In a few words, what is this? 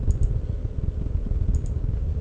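computer mouse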